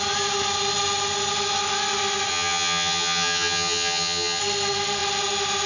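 DJI Spark mini quadcopter in flight, its small propellers giving a steady, even whine with no change in pitch.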